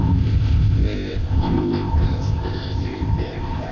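Train-station ambience on a moving escalator: a steady low rumble under other people's voices, with a thin steady tone coming in about one and a half seconds in.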